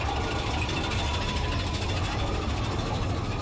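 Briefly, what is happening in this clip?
Big Thunder Mountain Railroad mine-train roller coaster running along its track, heard from a rider's seat: a steady low rumble of the wheels on the rails.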